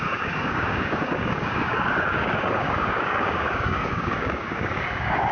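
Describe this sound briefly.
Jet engines of a Boeing 737-800 climbing away after a go-around, fading, their whine slowly falling in pitch over steady road traffic.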